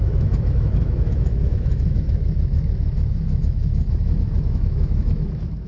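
Airboat engine and propeller running steadily at low speed, then dying away in the last second as the engine shuts down.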